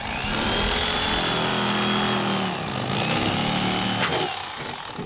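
Electric fillet knife running as it slices the skin off a catfish fillet, a loud motor whine with reciprocating blade buzz. It starts suddenly, sags in pitch about halfway as the blade works through, picks up again, then winds down near the end.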